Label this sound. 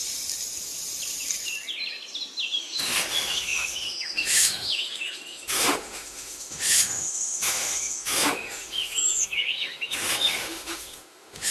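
birds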